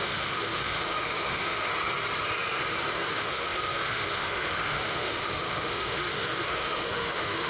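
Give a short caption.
Bead-blasting cabinet gun spraying compressed air and blast media onto an aluminium carburettor riser.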